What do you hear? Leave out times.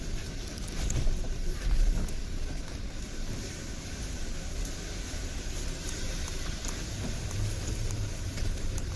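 Steady low engine and road rumble of a London double-decker bus in motion, heard from inside on the upper deck.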